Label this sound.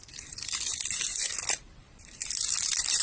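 ceramic scratching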